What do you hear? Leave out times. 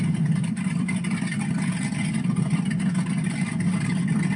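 Twin supercharged 496 Chevrolet big-block V8 engines of a powerboat running, a loud, deep and steady drone.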